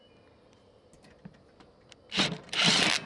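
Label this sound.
impact driver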